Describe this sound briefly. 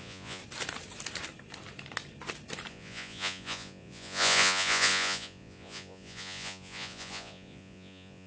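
Baking paper crinkling and rustling as it is unrolled and peeled off a rolled sponge cake, in irregular bursts.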